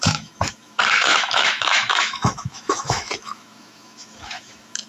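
Metal spoon scraping and clicking against a small plastic cup, with a quick run of strokes about a second in and a few scattered clicks after.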